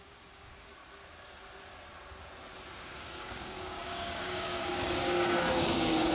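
JR East 107 series electric multiple unit approaching and running past, its sound growing steadily louder. A steady hum from the train is strongest over the last two seconds as the cars come alongside.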